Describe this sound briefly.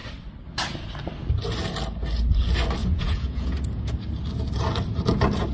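Gloved hand scraping and brushing dry debris and dirt out of a rusty tailgate hinge channel.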